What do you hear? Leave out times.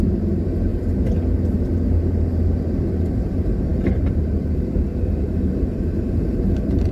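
Car engine and road rumble heard from inside the cabin while driving, a steady low drone whose engine note rises and falls a few times.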